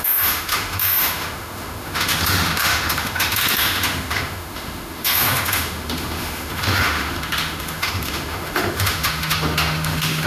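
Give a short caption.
Nylon cable ties being pulled tight around bundles of wire in a light fixture's sheet-metal channel: a series of short ratcheting zips with handling rustles of the wires.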